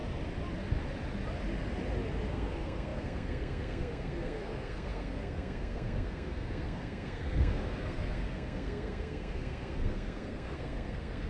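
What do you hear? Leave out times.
Beach ambience.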